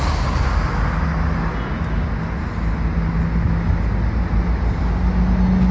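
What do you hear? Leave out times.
Steady city road traffic: cars passing in a continuous stream.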